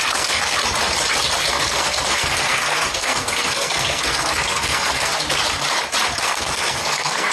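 Audience applauding: dense, steady clapping from a small seated crowd.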